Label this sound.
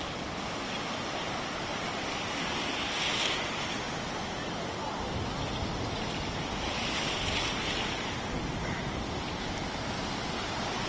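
surf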